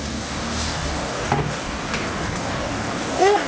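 Steady hiss of rain, with a short voice sound about one and a half seconds in and a brief rising-and-falling vocal sound, the loudest moment, near the end.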